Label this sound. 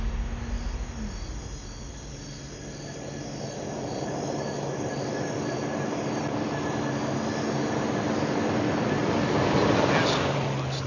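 rumble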